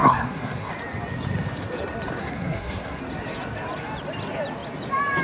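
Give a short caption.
Voices in the open air around a girls' soccer game: players and spectators talking and calling out indistinctly.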